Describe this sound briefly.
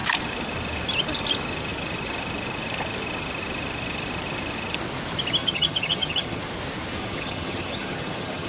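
Steady high-pitched insect chorus.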